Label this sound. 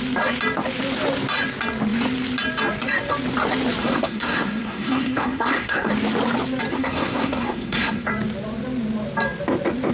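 frying food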